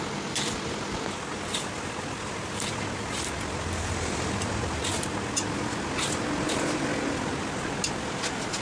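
Knife slicing through a rubber tyre while a steel hook levers the cut apart, heard as irregular sharp clicks and snaps about once a second over steady background noise, with a low rumble swelling about three and a half seconds in.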